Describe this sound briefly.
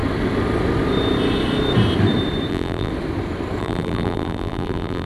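Steady traffic noise heard from a motorcycle moving slowly through heavy city traffic, with cars and a bus close alongside and the bike's own engine running underneath.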